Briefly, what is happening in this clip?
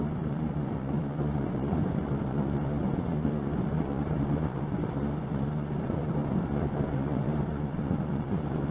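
2013 Triumph America cruiser's 865cc parallel-twin engine running at a steady highway cruise, mixed with wind and road noise, picked up by a helmet-mounted microphone. The engine note and rush of noise stay even, with no gear changes or throttle changes.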